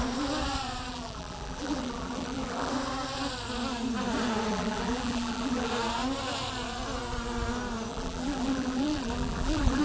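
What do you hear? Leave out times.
Armattan CNC 258 quadcopter's four brushless motors and propellers buzzing in flight, the pitch rising and falling constantly as the throttle changes.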